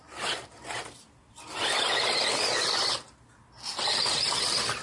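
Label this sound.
RC car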